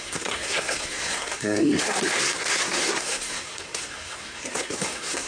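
Parts packaging being handled by hand: irregular crinkling and rustling of plastic and paper wrapping, busiest between about one and a half and three seconds in.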